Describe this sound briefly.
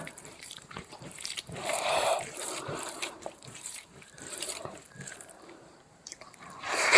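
Close-miked eating: fingers mixing rice with curry and mouthfuls being chewed, in a run of irregular wet smacks, squelches and crunches, a few of them much louder.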